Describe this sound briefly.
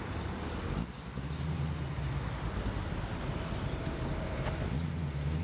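Muscle car engines idling in a steady low rumble, with an uneven lope that rises and falls.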